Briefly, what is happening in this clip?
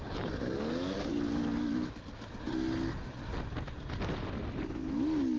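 KTM dirt bike engine heard from on board, revving up and down over and over as the rider works the throttle. Its pitch rises and falls through the gears.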